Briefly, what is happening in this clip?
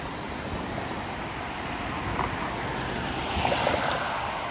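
Road traffic passing close by.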